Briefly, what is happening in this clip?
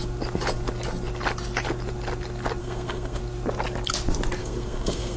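Close-miked chewing of a mouthful of bacon cheeseburger rice, with many small wet clicks and smacks.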